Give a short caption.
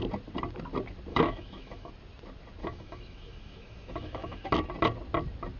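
Irregular mechanical clicks and knocks from fishing gear and movement aboard a small aluminium boat, in two clusters.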